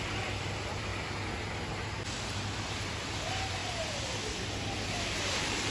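Street traffic on a rain-wet road: a steady hiss of tyres on wet asphalt with a low hum. A few faint falling whines come in during the second half.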